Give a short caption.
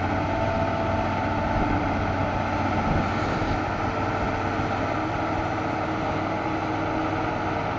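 Hitachi Zaxis hydraulic excavator's diesel engine running steadily under working load as the machine digs. Its low drone swells and eases as the load changes.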